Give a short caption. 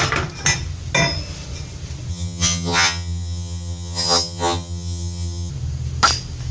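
Spanner and front-pulley (variator) parts of a Honda Vario 125's CVT clinking as the pulley is unbolted and pulled off by hand: scattered sharp metallic clicks.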